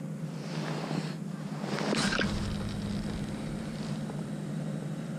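A steady low engine hum, such as a boat motor running in the harbour. Two sharp knocks, close together, come about two seconds in.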